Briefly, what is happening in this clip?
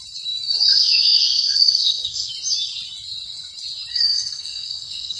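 Clear plastic sheet crinkling and rustling as hands press and shape a ball of kebab mixture inside it, in irregular louder bursts.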